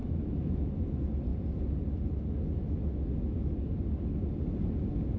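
Cabin noise of an Airbus A319-111 in flight: a steady low rumble of its CFM56 engines and rushing air, heard from inside the cabin.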